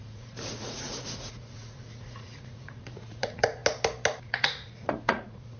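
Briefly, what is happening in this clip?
Skincare bottles and caps handled at a bathroom sink.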